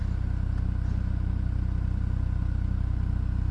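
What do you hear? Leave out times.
Ford Fiesta MK8 ST's 1.5-litre turbocharged three-cylinder engine, with an aftermarket Scorpion exhaust, idling steadily.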